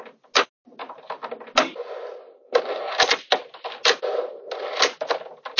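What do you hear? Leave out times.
Small magnetic balls clicking and clattering as strands of them are snapped onto a block of balls, with a rattle of balls rolling between the sharp snaps.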